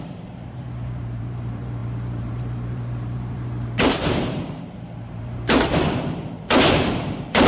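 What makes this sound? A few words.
gunshot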